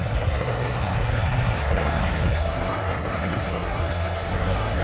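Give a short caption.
Airbus A330 airliner's twin jet engines at take-off power during the take-off roll.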